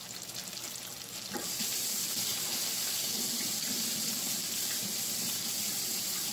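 Kitchen faucet running in a steady stream, turned on about one and a half seconds in, over the faint sizzle of frying pans.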